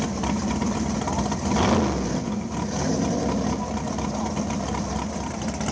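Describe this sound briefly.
Two Fox-body Mustang drag cars idling at the starting line, revved in short bursts while staging.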